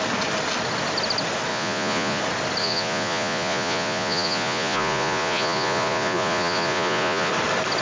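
A high chirp of three or four quick notes repeats about every second and a half against a quiet outdoor background. A few light clicks come from dry sticks being set under a small wood-burning camp stove.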